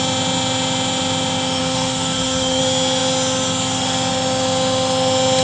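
Steady electrical hum of a powered-up CNC lathe standing ready to run its program, several fixed tones held over a low noise; another tone joins in near the end.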